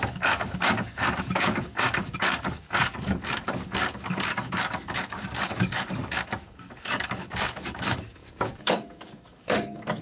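Hand ratchet wrench with an 18 mm socket clicking as seat bolts are backed out, about three clicks a second. There are a couple of short pauses, and one sharper click comes about ten seconds in.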